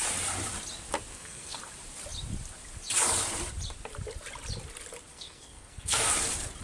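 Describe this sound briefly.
Water poured from a plastic dipper into a drum lined with banana leaves.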